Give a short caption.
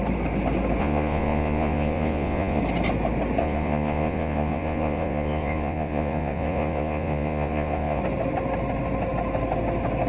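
Diesel engine of earthmoving machinery running steadily, with a constant hum held at one pitch over the engine noise.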